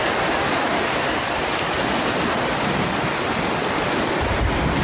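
Steady rush of small surf breaking and washing up a sandy beach. About four seconds in, a low rumble of wind buffeting the microphone joins it.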